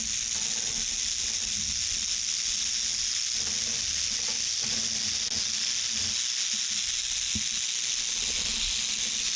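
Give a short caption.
Timber rattlesnake shaking its rattle: a steady, high, dry buzz that goes on without a break.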